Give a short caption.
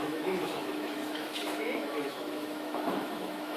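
Indistinct voices of people talking in a large hall, over a steady low hum.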